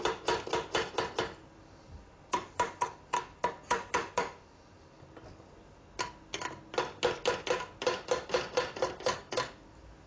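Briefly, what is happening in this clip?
Soft-faced mallet tapping the cast gear housing of a Rotax engine's reduction gearbox to break it free of its two locating dowels.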